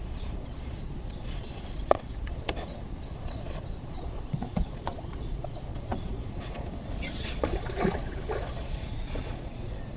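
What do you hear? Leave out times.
Outdoor pool-side ambience: a steady low rumble with faint small-bird chirping and a few brief clicks and rustles.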